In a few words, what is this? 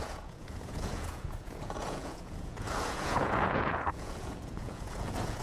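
skis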